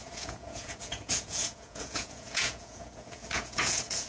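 Pages of a children's picture book being turned and handled: light paper rustles and soft taps, with one sharper click a little past halfway.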